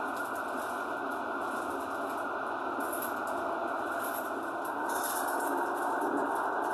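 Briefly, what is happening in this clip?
BOGESTRA tram running through an underground tunnel, heard from inside the car: a steady noise of wheels on the rails.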